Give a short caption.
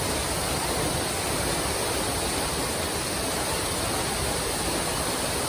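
Waterfall in full flow plunging down a rock cliff into a pool: a steady rush of falling water.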